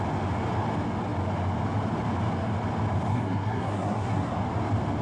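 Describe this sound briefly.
Electric commuter train running at speed through a subway tunnel, heard from inside the car: a steady rumble of wheels on rail and traction motor hum, with the tunnel enclosing the noise.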